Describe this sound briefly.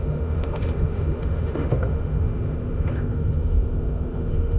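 Boat motor running steadily with a low rumble and a steady hum, water noise around the hull, and scattered small clicks and ticks.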